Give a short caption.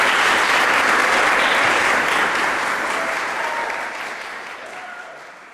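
The faint last ring of a tam-tam dies away.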